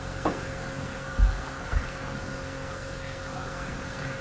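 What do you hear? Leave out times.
Steady electrical hum with a faint hiss.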